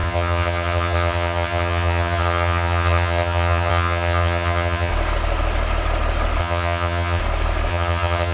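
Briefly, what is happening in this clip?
Zetor Crystal 16145 Turbo tractor's turbocharged six-cylinder diesel engine running steadily at low idle while the tractor creeps slowly.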